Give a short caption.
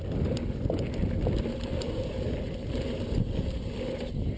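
Mountain bike riding fast down a dirt singletrack trail: steady low rumble of the tyres over the dirt and the bike rattling, mixed with wind buffeting the camera microphone, with a few faint clicks.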